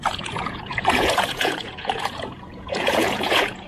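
A tarpon splashing at the water's surface as it is held by the lower jaw beside the boat, water sloshing and spattering in three bursts, the longest in the middle.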